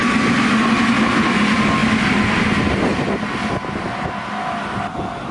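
Electric commuter train passing through a level crossing: a loud steady rush of wheels on rails, with the crossing's warning bell ringing faintly underneath. The train noise eases about three and a half seconds in and drops away near the end as the last car clears.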